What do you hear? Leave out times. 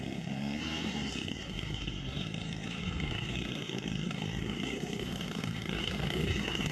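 The DLE-55 single-cylinder two-stroke gasoline engine of a large-scale FW-190 model airplane running at low throttle while it taxis. Its pitch rises and falls again and again as the throttle is worked, and it grows steadily louder as it comes closer.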